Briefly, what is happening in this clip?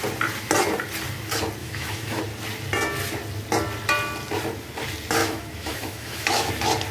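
A metal spatula scraping and clinking irregularly against a metal kadai as onions and capsicum are stirred and tossed in a sauce. The mix sizzles as it fries over high flame, and a few strokes leave the pan ringing briefly.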